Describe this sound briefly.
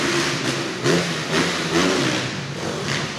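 Dirt bike engines revving hard on a supercross track, their pitch repeatedly rising and falling as riders open and close the throttle through jumps and ruts.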